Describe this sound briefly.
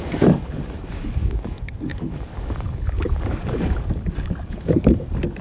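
Water splashing and lapping against a fishing kayak's hull.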